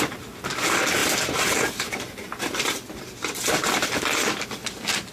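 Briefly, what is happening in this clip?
A brown paper Amazon mailer being handled and opened.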